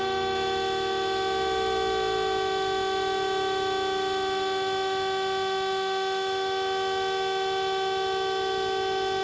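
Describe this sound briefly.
Electric rotary sirens sounding the steady all-clear (Entwarnung) tone.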